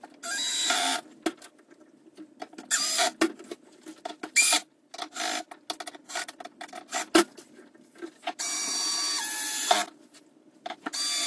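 Cordless drill driving screws into a plastic tackle crate in short starts and stops: about five runs of the motor, the longest lasting about a second and a half, with small clicks of handling between them.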